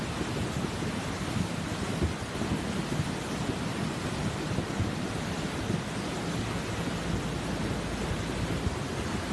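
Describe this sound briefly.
The Chili river in flood, its muddy water rushing in large rapids: a steady noise of turbulent water.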